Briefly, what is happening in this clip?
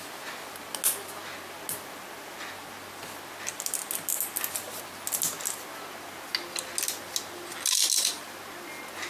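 Plastic LEGO bricks and ball-joint parts being handled and snapped together: irregular sharp clicks and small rattles.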